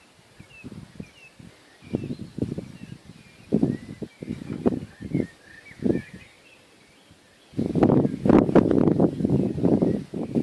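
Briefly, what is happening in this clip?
Birds chirping faintly.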